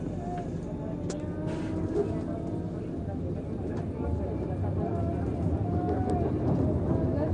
Av. Ayacucho, Medellín, Antioquia, Colombia - Viaje en travía entre san josé y buenos aires
Sonido ambiente de una viaje en travía entre san josé y buenos aires.
Coordenadas: 6°14'50.6"N+75°33'55.7"W
Sonido tónico: voces hablando, sonido de tranvía (motor).
Señales sonoras: niño cantando, celular sonando, puertas abriendo y cerrando, señal de abrir y cerrar puertas.
Grabado a la altura de 1.60 metros
Tiempo de audio: 7 minutos con 43 segundos.
Grabado por Stiven López, Isabel Mendoza, Juan José González y Manuela Gallego con micrófono de celular estéreo.
8 November 2021, 14:13